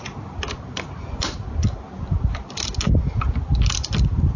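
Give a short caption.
Spark plug socket and extension clicking and clinking in irregular taps as a new spark plug is turned into the cylinder head of a Mercury 20 hp four-stroke outboard.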